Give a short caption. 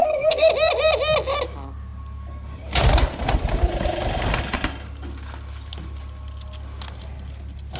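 Doves calling.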